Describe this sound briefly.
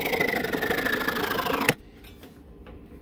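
Turning tool cutting into a spinning cherry blank on a wood lathe to part it in two, a scraping hiss with a faint whine that drops in pitch as the cut deepens.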